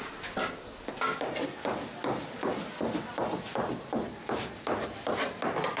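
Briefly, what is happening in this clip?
A metal bench scraper chopping through a slab of risen dough and knocking on the floured work table. A few scattered knocks come first.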